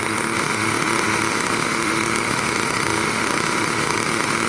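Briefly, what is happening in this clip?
Traxxas 2.5 nitro engine in a T-Maxx RC truck idling steadily with a high buzzing note.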